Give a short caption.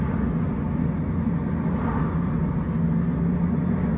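Steady road and engine noise of a car driving in traffic.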